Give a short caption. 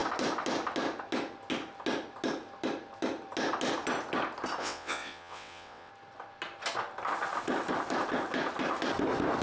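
Hammer blows striking a red-hot block of steel on an anvil as it is forged and folded. They come in fast, even runs of many blows.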